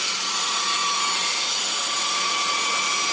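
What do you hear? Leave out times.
Automatic wood copy shaper running and shaping a wooden blank: a steady motor hum under a loud high hiss.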